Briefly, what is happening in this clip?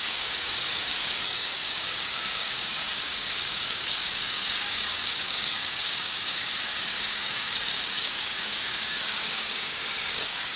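Angle grinder fitted with a chainsaw bar and chain starts suddenly and runs at a steady high-pitched whir while cutting through a wooden slat.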